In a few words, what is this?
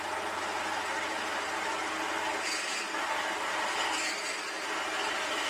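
milling machine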